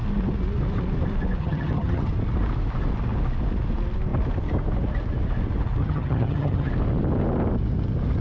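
Wind rushing over the microphone with the steady low rumble of a vehicle driving along a dirt road.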